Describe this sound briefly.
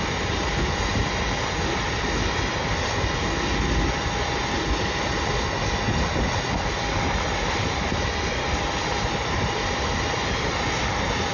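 Loud, steady jet aircraft noise: a constant rumble with a high, unchanging whine over it.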